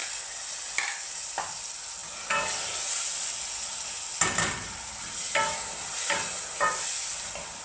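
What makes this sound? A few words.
frying food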